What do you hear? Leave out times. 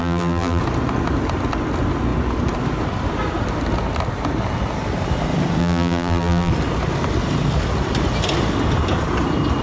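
Steady engine and road noise of a vehicle moving along a street, heard from on board, with passing traffic around it.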